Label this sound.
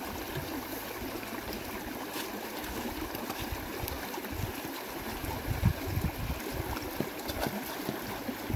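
stream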